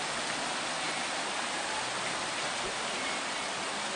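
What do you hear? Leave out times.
Whitewater rapids on a river slalom course rushing steadily, a loud even wash of water noise.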